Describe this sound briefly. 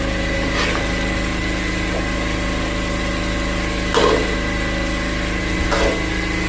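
Metal slotted spatula scraping and knocking against an aluminium wok now and then as a curry of eggplant and potato chunks is stirred, about five or six short strokes. Under it runs a steady electrical hum.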